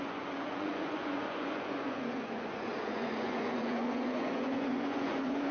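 City street traffic: a motor vehicle passes close by with a steady engine hum that drops slightly in pitch a little over one and a half seconds in and fades near the end, over loud steady road noise that grows louder.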